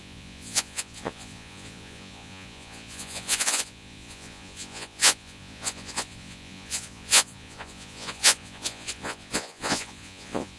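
Clear tape being pulled off its roll in short rasping pulls and pressed down onto paper: a scatter of sharp crackles, with a quick run of them about three seconds in. A steady low hum runs underneath.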